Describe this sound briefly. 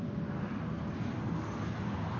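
Duewag M8C eight-axle, chopper-controlled high-floor tram approaching and pulling into a stop, its wheels and running gear on the rails growing louder as it comes close and passes alongside.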